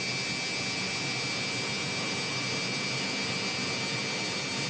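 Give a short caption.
Steady background hum and hiss in a small room, with a constant high tone over it and no distinct events.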